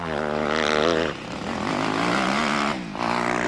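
Enduro motorcycle engine revving hard, its pitch rising and falling as the rider works the throttle through a dirt turn, with short drops in the revs about halfway through and again near the end.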